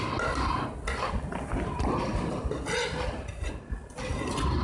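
Light clinks and scrapes of a ceramic plate against the rim of a glass bowl as ground spices are tipped and scraped off it, with a few sharp clicks spread through.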